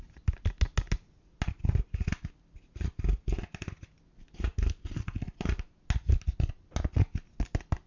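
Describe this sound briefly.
Pressed makeup powder being crushed and scraped in its palette pan with a plastic tool.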